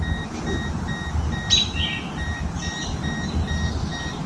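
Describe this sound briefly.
A car's open-door warning chime beeping on and on in a quick even rhythm, as it does while the doors stand open. A few short bird chirps come through now and then over a low rumble.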